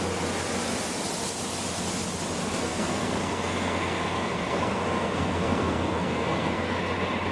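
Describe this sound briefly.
Korail O-Train electric multiple unit pulling out of the station and running past.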